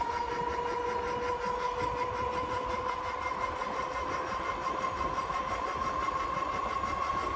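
Stock 750 W e-bike electric motor whining steadily under full throttle, its pitch creeping slowly upward as the bike gains speed, over low wind and road rumble. The slow rise shows a weak drivetrain labouring toward its top speed.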